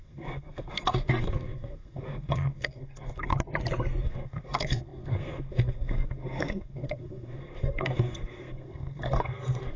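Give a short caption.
Underwater noise picked up by a handheld camera: the scuba diver's exhaled bubbles rumble and gurgle in irregular surges, with frequent sharp clicks and knocks as the camera and dive gear knock together.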